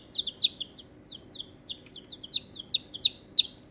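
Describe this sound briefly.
A brood of six day-old Austra White chicks peeping continuously.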